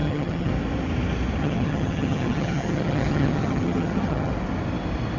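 Steady low rumble of a train slowly approaching through the rail yard from a distance, mixed with the general hum of the surrounding city.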